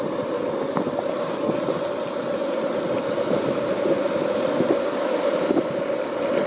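70 mm longboard wheels with ABEC 9 bearings rolling fast over asphalt: a steady rolling rumble with a constant hum, small ticks from cracks and grit in the path, growing a little louder as speed builds.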